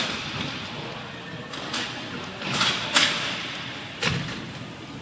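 Irregular sharp clacks of inline hockey sticks and puck on the rink, about seven in all, the loudest near the start and about halfway through, each echoing briefly in the hall.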